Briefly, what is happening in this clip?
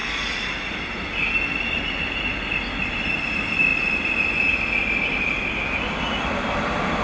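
Electric passenger train of double-deck coaches passing on station tracks.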